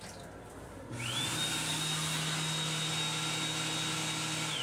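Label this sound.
sink faucet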